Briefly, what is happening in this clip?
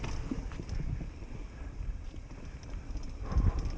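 Steel hardtail mountain bike (Commencal Meta Cromoly) ridden fast down a dirt trail. Wind buffets the camera's microphone with a rough, uneven rumble over the tyres rolling on the dirt and a constant clatter and rattle of the bike over the bumps.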